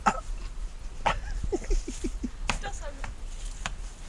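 A person's voice in a quick run of short, pitched bursts, over a steady low rumble and several sharp clicks.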